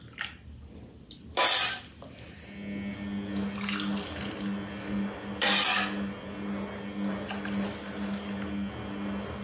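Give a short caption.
A metal ladle clinking against a stainless-steel saucepan and glass bowls, about eight sharp clinks, as warm milk for homemade raib is scooped and poured into the bowls with soft liquid splashing.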